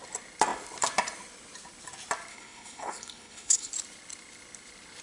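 Metal medals with enameled centres clicking and clinking in the fingers as they are picked up and turned over: a handful of short, irregular clicks.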